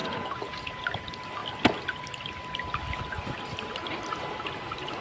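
Small stream trickling and splashing over rocks, with a faint steady high tone underneath. A single sharp knock about two seconds in.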